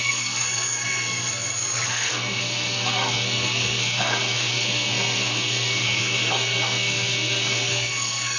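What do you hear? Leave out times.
Table saw running steadily while ripping strips off a sheet of Baltic birch plywood.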